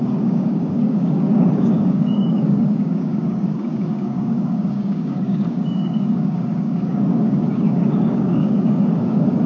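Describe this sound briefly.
Steady low outdoor background noise.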